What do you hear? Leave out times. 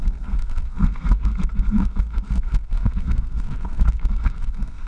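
Mountain bike riding over a rough, rocky trail, heard from a camera on the rider: wind rumbling on the microphone with a constant rattle and clatter of the bike over stones.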